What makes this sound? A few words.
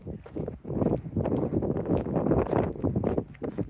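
footsteps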